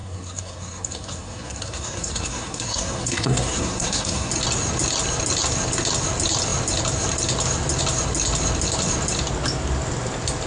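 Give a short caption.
Elna Junior toy sewing machine, hand-cranked, stitching through fabric: its needle mechanism clicks in a quick, even rhythm.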